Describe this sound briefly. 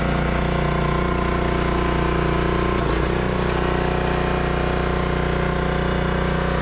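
Engine of a hydraulic firewood splitter running steadily, with about five sharp cracks and knocks as the wedge splits the wood.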